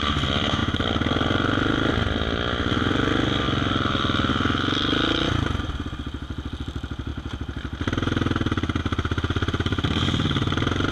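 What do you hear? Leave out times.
ATV (quad bike) engine running under load, the throttle rising and falling as it rides over rough ground, with some rattling.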